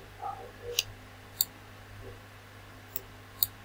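Four faint, sharp computer-mouse clicks, in two pairs, over near-silent room tone with a low steady hum.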